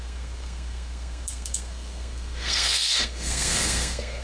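Three quick computer mouse clicks about one and a half seconds in, then a short rush of noise lasting about half a second and a fainter one after it, over a faint steady low hum.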